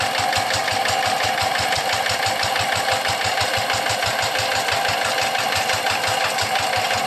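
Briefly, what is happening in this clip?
Single-cylinder diesel engine of a Quick G1000 hand tractor running steadily with an even, rapid knocking beat.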